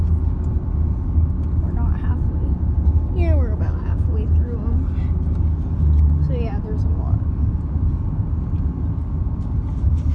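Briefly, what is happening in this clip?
Pickup truck driving slowly, a steady low engine and tyre rumble heard from inside the cab.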